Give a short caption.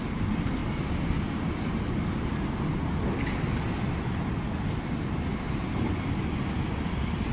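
Steady outdoor background noise: a low rumble with a thin, steady high-pitched whine over it.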